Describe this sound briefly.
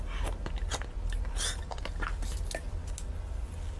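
Close-miked eating of soft chocolate cake: scattered wet mouth clicks, smacks and chewing, over a steady low hum.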